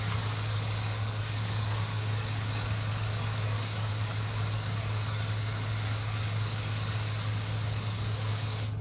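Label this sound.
garden hose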